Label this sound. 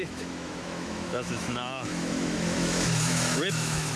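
car engine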